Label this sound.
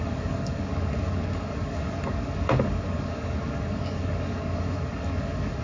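extractor fan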